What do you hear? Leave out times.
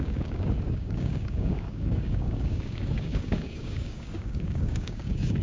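Specialized Enduro Expert 29 mountain bike rolling fast down a dirt trail covered in dry leaves: a steady rumble of tyres on dirt and wind buffeting the microphone, broken by scattered sharp clicks and rattles from the bike over bumps.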